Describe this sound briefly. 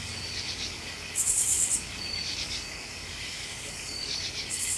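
Night chorus of crickets and other insects: a steady pulsing trill, broken a few times by short, higher, louder buzzes.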